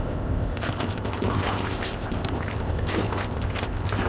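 A hooked trout splashing at the surface as it is reeled in close to the bank: a scatter of quick, irregular splashes over a steady low rumble.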